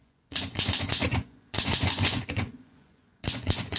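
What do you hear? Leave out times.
A 1943 Erika 5 Tab portable typewriter being typed on: quick runs of sharp keystroke clacks as the typebars strike the platen.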